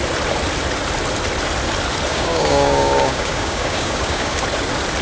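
Steady trickle and wash of shallow river water moving around a hand held in the current. About two seconds in, a short hum-like pitched sound lasts under a second.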